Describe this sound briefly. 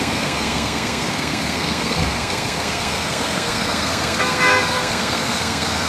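Heavy rain hissing steadily on a wet street.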